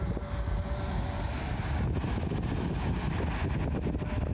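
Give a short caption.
Wind buffeting the microphone in a steady low rumble, over the rush of waves breaking on a sandy beach.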